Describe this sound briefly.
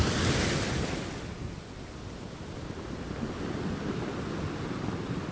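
Sea waves washing against shoreline rocks in a steady rush.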